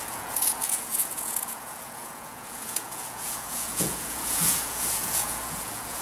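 Thin plastic masking sheeting crinkling and rustling as it is smoothed and pulled over a car body by hand, in irregular crackles with a few louder ones.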